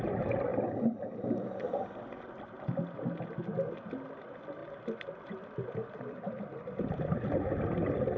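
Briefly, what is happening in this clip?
Scuba diver's regulator heard underwater.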